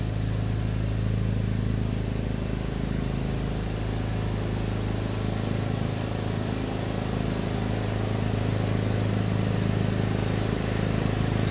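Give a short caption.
Riding lawn tractor's engine running steadily while towing a lawn aerator.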